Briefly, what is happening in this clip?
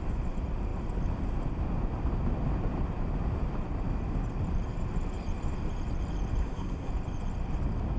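Steady wind rush and wet road noise from a Honda CBR500R motorcycle ridden in the rain, with its parallel-twin engine running underneath.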